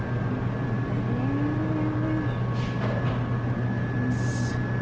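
Steady low mechanical hum with two faint high steady tones over it, and a brief hiss about four and a half seconds in.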